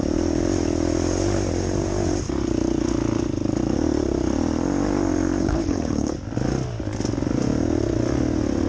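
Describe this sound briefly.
Dirt bike engine ridden off-road, revving up and down as the throttle opens and closes.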